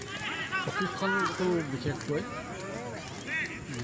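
People talking; no sound other than voices stands out.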